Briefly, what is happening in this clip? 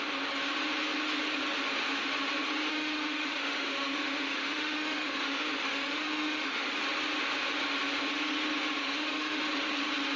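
Ring spinning frames running at speed: loud, steady machine noise with a constant hum.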